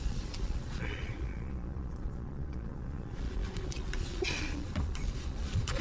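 Steady low rumble inside a stationary car, with a few light clicks and knocks in the last two seconds.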